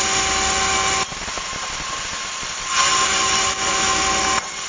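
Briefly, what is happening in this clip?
Large band sawmill running without a break. Each time the blade cuts through a small log it gives a louder, high-pitched whine. Between cuts, while the log is pulled back and reset, it runs more quietly.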